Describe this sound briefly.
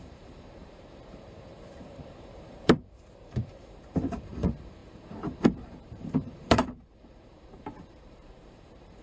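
Irregular clicks, taps and knocks of a screwdriver working against the hard plastic of a Renault Laguna II's glovebox surround, with a few sharp snaps spread through. These are the glovebox fixings being undone to reach the cabin filter.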